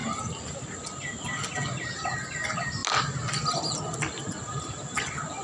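A single sharp clack of hard plastic toy animal figures knocking together as they are handled, about two and a half seconds in. Faint bird chirping in the background.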